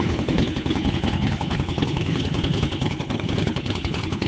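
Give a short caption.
Harley-Davidson Forty Eight's air-cooled 1200 cc V-twin idling steadily through Vance & Hines Short Shots exhaust.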